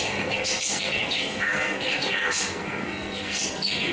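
Small birds chirping: a run of short, high chirps, with a few quick falling calls around the middle.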